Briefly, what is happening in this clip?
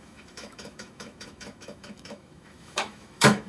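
Small clicks and rattles as the mixing cup is seated in the holder of a Mazerustar planetary mixer.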